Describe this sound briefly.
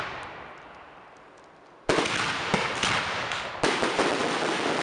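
Fireworks display heard at close range.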